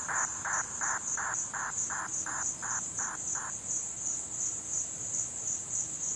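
Night insects chirping: a steady high, finely pulsing trill, with a lower chirp repeating about three times a second that stops about three and a half seconds in.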